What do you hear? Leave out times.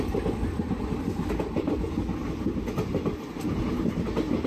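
Dharmavaram–Narsapur Express (17248) running at speed, heard from inside the coach: a loud, steady rumble with the clickety-clack of wheels over the rail joints.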